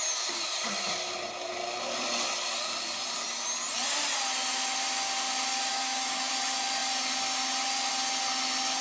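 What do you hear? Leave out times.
Milwaukee portable band saw cutting through a mounting ear on a Ford 8.8 IRS differential housing: a loud, steady motor whine with a high, constant tone.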